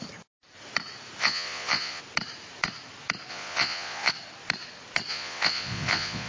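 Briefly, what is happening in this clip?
Hatchet head knocking on the top of a wooden stake, driving it into hard dry earth.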